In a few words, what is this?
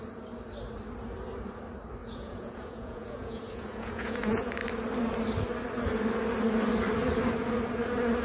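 bee swarm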